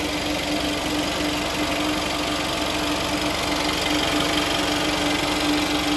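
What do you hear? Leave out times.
Mercedes-Benz A180's turbocharged four-cylinder engine idling steadily with a newly fitted map-controlled thermostat.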